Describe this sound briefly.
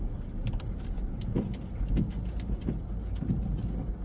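City street traffic: a steady low rumble of cars.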